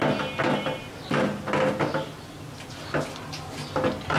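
Wooden dal masher (ghutni) churning boiled masoor dal in an aluminium pot, knocking against the pot in a string of uneven knocks about every half second.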